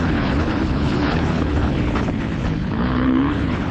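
Motocross bike engine under load as the bike is ridden round a dirt track, its pitch rising and falling with the throttle, with a dip and rise about three seconds in.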